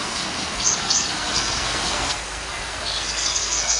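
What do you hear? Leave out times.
Small birds chirping and tweeting again and again over a steady hiss of light rain.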